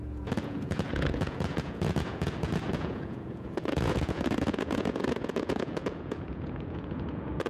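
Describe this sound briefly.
Aerial firework shells bursting in quick succession with sharp bangs.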